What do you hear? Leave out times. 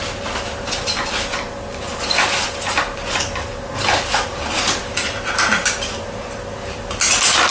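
Newspaper-print wrapping paper crinkling and rustling in the hands as a bouquet is handled and tied with yarn, in short irregular crackles.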